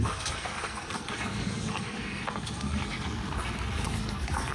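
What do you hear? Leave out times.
Pickup truck engine running low as the truck rolls slowly over a rocky dirt track, with loose stones crunching and popping under the tyres.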